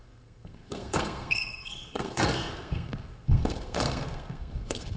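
Squash rally: a string of sharp cracks as the ball is struck by rackets and hits the court walls, with short high squeaks from court shoes on the floor.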